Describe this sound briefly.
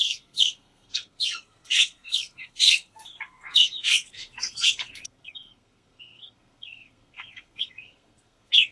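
Small songbirds, silver-eared mesias and red-billed leiothrix, chirping and twittering in quick runs of high, short notes with brief pauses.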